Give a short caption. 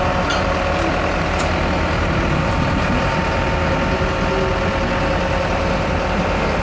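Heavy diesel engine of a large mobile crane running steadily while it hoists a steel bridge leaf.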